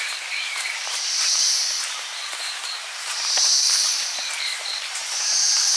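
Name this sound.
insect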